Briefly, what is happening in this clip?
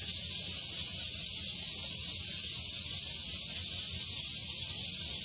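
Rain falling steadily.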